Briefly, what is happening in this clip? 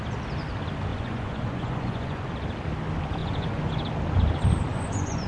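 Outdoor ambience of small birds giving scattered short chirps.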